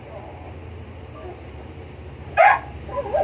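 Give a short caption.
A dog barking.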